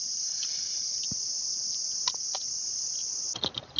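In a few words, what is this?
insects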